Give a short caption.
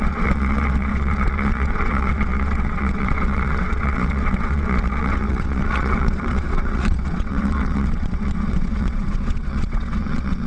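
Steady rush of wind over a bicycle-mounted GoPro's microphone during a fast downhill run on an asphalt road, with the tyres humming on the road underneath.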